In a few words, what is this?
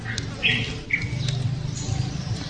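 bird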